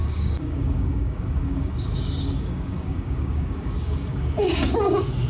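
A steady low background rumble, with a short, high-pitched laugh about five seconds in.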